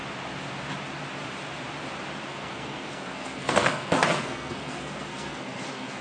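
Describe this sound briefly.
Fighting sticks clacking together during sparring, in short flurries of sharp strikes.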